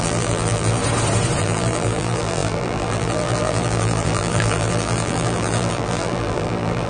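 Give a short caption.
Graphite pencil shading on drawing paper: a steady run of quick back-and-forth strokes scratching on the sheet, over a low steady hum.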